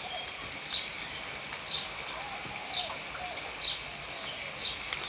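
A small bird chirping over and over, a short high chirp about once a second, with a few light clicks like utensils on dishes.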